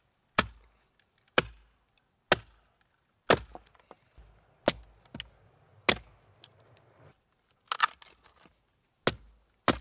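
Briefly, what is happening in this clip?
Hatchet chopping into a piece of wood held upright against a tree trunk, splitting it into kindling.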